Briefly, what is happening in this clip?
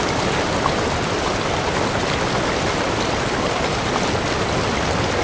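Large waterfall: a steady, even rush of falling water with no change in level.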